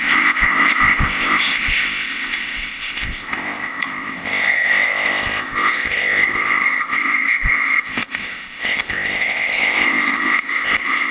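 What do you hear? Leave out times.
A 250-class motocross bike's engine revving up and down over and over as the rider races, working the throttle and shifting through jumps and straights, heard close up from a camera on the rider.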